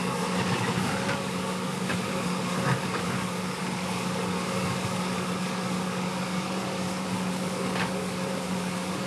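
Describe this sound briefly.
Hyundai crawler excavator's diesel engine running steadily as its bucket digs into a rocky hillside, with scattered knocks and clatters of rock and stone against the bucket.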